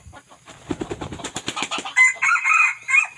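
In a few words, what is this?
junglefowl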